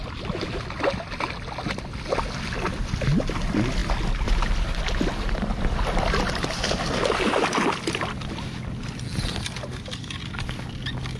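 A hooked pink salmon thrashing and splashing at the surface as it is played in close on a fly rod, with water sloshing around it; the splashing is heaviest in the middle.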